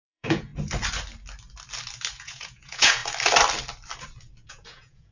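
Clear plastic wrapper of a Panini Optic basketball card pack being crinkled and torn open by hand. The crackling starts about half a second in, is loudest in two sharp rips past the middle, and dies away near the end.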